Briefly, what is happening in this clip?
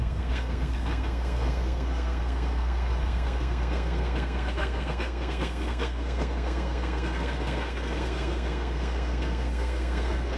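Commuter train coaches rolling past.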